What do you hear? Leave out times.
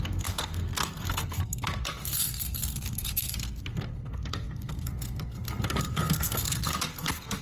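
A ring of metal keys jangling and clicking irregularly as it is handled, over a steady low hum.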